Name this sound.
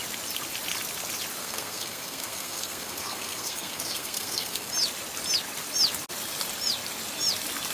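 running water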